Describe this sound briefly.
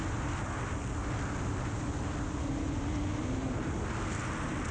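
Snowmobile engine running steadily at trail speed, its pitch wavering slightly up and down, with wind rushing over the microphone.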